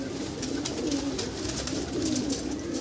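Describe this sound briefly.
A large flock of domestic pigeons cooing continuously, many voices overlapping, with frequent short clicks and wing flutters among them.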